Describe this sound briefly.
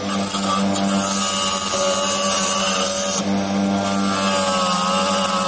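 Bench grinder running with a wire wheel brushing rust off the steel jaws of a Bahco No. 31 alligator wrench. A steady motor hum sits under a wavering scraping whine, broken by several short dips where the wrench comes off the wheel and is turned.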